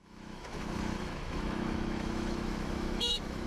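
Small step-through motorcycle's engine running steadily as it rides along, fading in after a moment of silence. A short high beep about two and a half seconds in.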